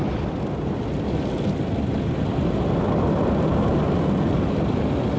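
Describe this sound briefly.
Automatic brush car wash heard from inside the car: water spray and rotating brushes working over the body and windshield, a steady, loud, low rumble.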